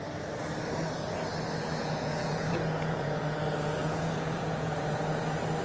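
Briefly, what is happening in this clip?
Large Komatsu excavator's diesel engine working as it digs and loads sand into an articulated dump truck.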